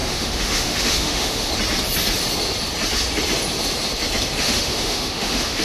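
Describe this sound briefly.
Freight train passing close by.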